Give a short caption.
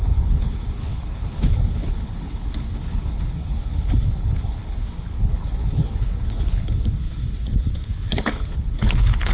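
Low wind rumble on the microphone.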